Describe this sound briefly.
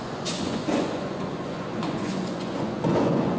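Three sharp knocks over a steady background noise.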